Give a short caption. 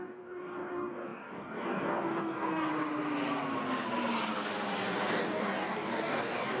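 Blue Angels F/A-18 Hornet jets passing low overhead.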